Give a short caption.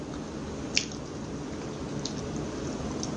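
Close-up chewing of a mouthful of sushi roll made of rice, nori and egg: soft, squishy chewing with scattered sharp, wet mouth clicks and smacks. Steady low background noise runs underneath.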